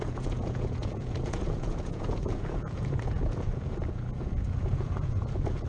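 Broken-down dirt bike rolling over a rough, stony trail: a steady rush of tyre and rolling noise, with constant small rattles and knocks as the bike bumps over the rocks.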